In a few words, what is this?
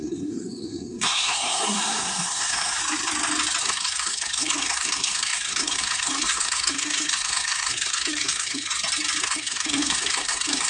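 diesel engine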